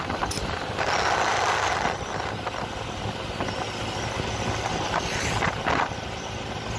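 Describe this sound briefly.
Motorcycle engine running steadily while riding at road speed.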